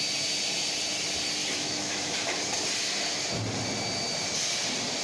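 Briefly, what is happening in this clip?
Induction billet heating furnace line running: a loud steady industrial noise with a high-pitched electrical whine from the induction coils that comes and goes, and a couple of low thumps.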